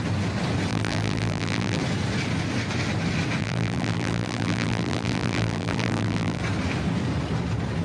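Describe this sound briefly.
Miniature amusement-park ride train running along its small-gauge track, heard from on board: a steady, loud rattling of wheels on the rails that keeps up the whole way round.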